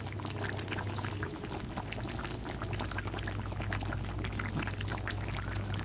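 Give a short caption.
Pork and pumpkin curry simmering in a large metal pot while a metal ladle stirs through it: a dense run of small bubbling pops and liquid splashes.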